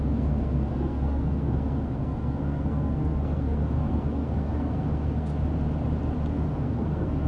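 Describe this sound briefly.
Car cabin noise while driving: a steady low engine hum that steps in pitch a few times, over tyre noise on wet pavement.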